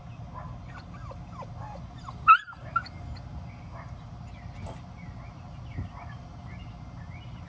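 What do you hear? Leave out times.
A dog whimpering and whining in short, high cries.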